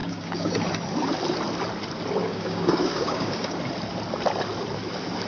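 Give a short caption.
Kayak paddle strokes dipping and splashing, with water swishing and lapping along the hull.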